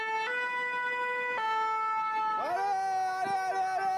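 French two-tone emergency siren on a fire-brigade rescue van, loud, stepping between a high and a low note. About two and a half seconds in, a different single note slides up and holds steady.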